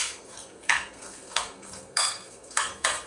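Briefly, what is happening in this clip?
A metal spoon and fork mixing a thick tuna-mayonnaise salad in a ceramic bowl.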